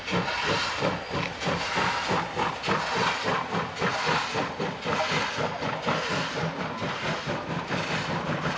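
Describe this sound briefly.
German express steam locomotive under way.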